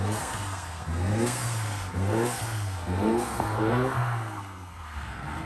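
Ford EcoBoost car's engine revving in repeated surges, its pitch rising and falling about once a second over a steady low drone.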